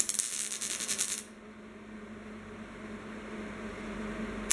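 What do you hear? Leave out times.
Wire-feed (MIG) welder laying a series of short tack welds on a thin sheet-steel hood patch.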